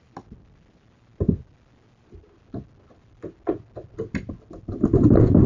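Fingers poking homemade slime, giving small pops and clicks: a few scattered at first, coming quicker, then a dense, louder run of pops near the end.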